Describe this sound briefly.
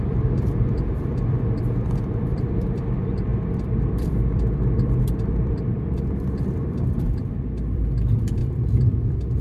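Car driving: a steady low engine and road rumble, with the engine note rising a few times as the car speeds up.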